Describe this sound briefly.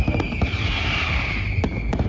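Aerial fireworks display: rapid salvos of shell bursts, bangs and crackle going off in quick clusters.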